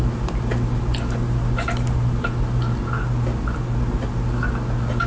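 Person chewing food with the mouth closed: soft, irregular mouth clicks and ticks over a steady low hum.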